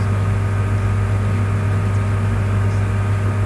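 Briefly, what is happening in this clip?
Steady low electrical hum with a faint hiss and a few fixed higher tones, unchanging.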